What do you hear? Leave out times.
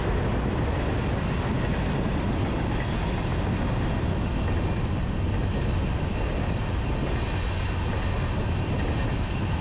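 Freight train locomotive's air horn sounding two long blasts, each a chord of several notes.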